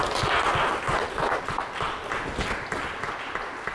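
A small congregation applauding by hand: a burst of clapping at first, thinning after about a second to scattered single claps.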